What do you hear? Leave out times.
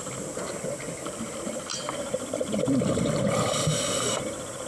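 Scuba regulator breathing heard underwater: a short hiss of inhalation through the regulator.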